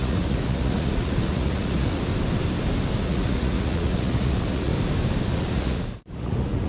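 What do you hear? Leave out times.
Steady roar of a waterfall and the churning white water below it.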